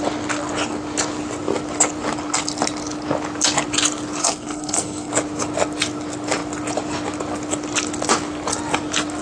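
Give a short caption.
Close-miked biting and chewing of crispy deep-fried chicken neck: many small sharp crunches and crackles of the breading and bone, a few of them louder, with wet chewing in between. A steady low hum runs underneath.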